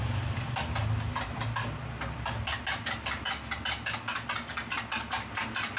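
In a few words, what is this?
spoon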